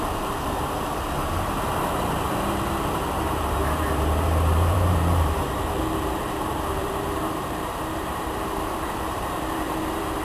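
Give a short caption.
City bus's diesel engine rumbling as the bus pulls up to the stop.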